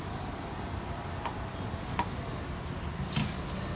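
Batata vadas deep-frying in oil in a large iron wok, over a steady low rumble, with three sharp clinks of a metal slotted skimmer against the pan.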